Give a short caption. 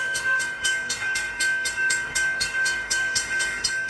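Railroad crossing bells ringing with rapid, evenly repeated strikes while the crossing gates lower.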